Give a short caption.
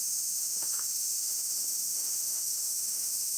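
Dense, steady, high-pitched chorus of summer insects.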